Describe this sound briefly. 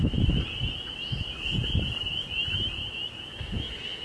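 A steady, high-pitched chorus of night insects trilling without a break. Irregular low rumbles of wind and handling noise on the microphone come and go.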